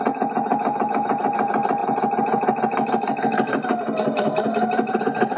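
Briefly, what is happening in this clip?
Electric home sewing machine stitching forward along a seam: a steady motor whine over a rapid, even clatter of needle strokes.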